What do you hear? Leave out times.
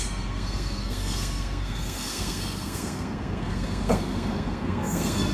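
SNCB AM96 electric multiple unit rolling slowly in to the platform, its wheels squealing in several short bursts over a steady rumble that grows louder as it approaches.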